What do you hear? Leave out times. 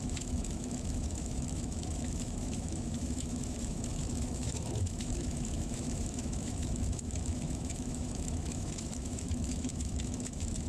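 Steady road noise inside a moving car's cabin: a low tyre and engine rumble, with rain hitting the windshield in many small ticks.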